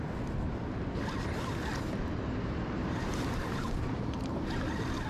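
Wind buffeting the microphone over a steady wash of sea noise.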